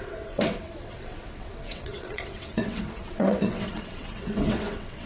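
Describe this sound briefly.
A hand kneading a wet mixture of ground oats, besan and shredded vegetables in a ceramic bowl, bringing it together into a cutlet dough: soft squishing and rustling with a few sharp knocks against the bowl.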